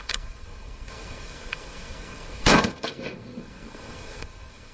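A single .308 Winchester rifle shot from a rebarreled Mossberg 100ATR fitted with a 4-port muzzle brake, about two and a half seconds in: one sharp, loud crack with a short ringing tail. There are a few faint clicks just at the start and again near the end.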